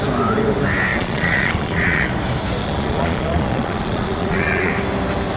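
A crow cawing three times in quick succession about a second in, then once more near the end, over a steady low hum.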